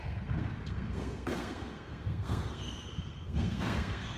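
Squash rally: the ball is smacked by rackets and off the court walls in several sharp hits about a second apart, with sneakers squeaking and footfalls thudding on the wooden floor.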